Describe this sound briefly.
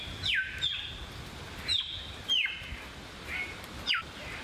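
A bird calling loudly.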